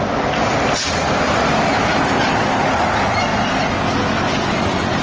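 Hino tanker truck driving past at road speed: steady engine and tyre noise, with a short hiss about half a second in.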